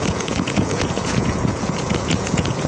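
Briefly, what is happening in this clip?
Small open vehicle rattling and clattering over a rough road.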